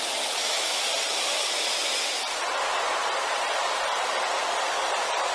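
Steady hiss of compressed air flowing through a hose into a rubber ship-launching airbag.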